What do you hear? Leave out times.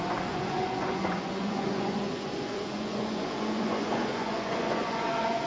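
Okayama Electric Railway streetcar running on its street track.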